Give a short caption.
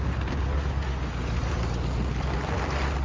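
GAZ truck engine running steadily and being revved up and down several times, as the tipper raises to dump a load of grain.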